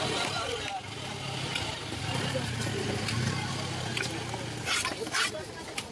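Scattered sharp knocks and taps of a large cutting knife against a wooden block as fish is cut up. Under them runs a low drone that swells in the middle and fades about five seconds in.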